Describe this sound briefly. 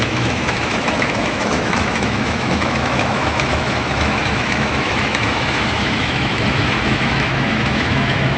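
Model railway trains running on the layout: a steady rumble and low hum from the locomotive motor and wheels on the track, with faint clicks scattered through it.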